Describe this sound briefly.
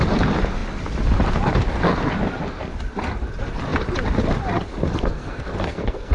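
Mountain bike riding down a rough, stony trail, heard close up on an action camera: a continuous rumble and rattle of tyres over loose rock and of the bike's chain and frame, with wind on the microphone.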